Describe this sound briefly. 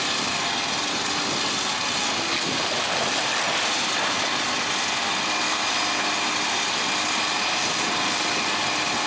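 Kobelco hydraulic demolition excavator running while tearing down a brick building.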